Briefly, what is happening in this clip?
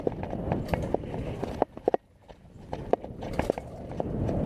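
Mountain bike ridden down a wet forest singletrack: tyres rolling over dirt, roots and leaves, with the bike frame and chain rattling in many sharp clicks and knocks. Under it a low rushing noise of wind on the microphone rises and falls.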